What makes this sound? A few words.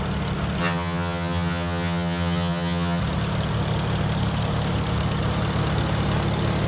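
tractor engine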